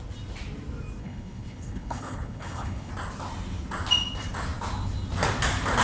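Table tennis ball clicking against the bats and the table in a rally, with quick sharp hits starting about one and a half seconds in.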